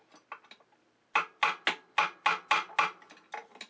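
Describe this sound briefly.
Light metal-on-metal taps of a hammer on a pin punch, driving a stuck part out of an old Singer sewing machine head. The taps come in scattered groups.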